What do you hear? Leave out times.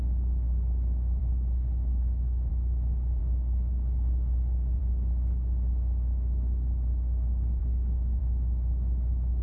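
Steady low drone of the cargo barge's engine running as the ship creeps forward.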